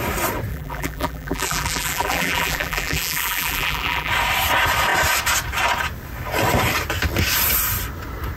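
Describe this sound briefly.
Sketchbook pages being turned and handled.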